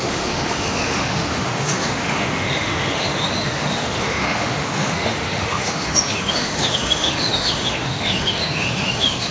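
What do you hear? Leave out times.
A flock of gulls calling over and over in short, high, chattering cries around a boat, over a steady rushing background.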